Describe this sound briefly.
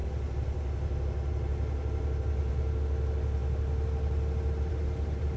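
Underfloor diesel engines of an Alstom LINT 41 H diesel multiple unit, heard from inside the passenger compartment as a steady deep drone with a few faint higher steady tones over it.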